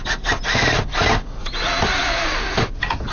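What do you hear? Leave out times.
Cordless drill driving a pocket-hole screw into a pine rail, running in short stop-start bursts with clicks and knocks in between.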